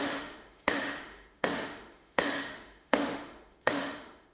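Large rounding hammer striking a hot steel bar on an anvil in an even rhythm, seven blows a little more than one a second, each ringing out and fading before the next. The blows are drawing out and pinching in the end of the bar.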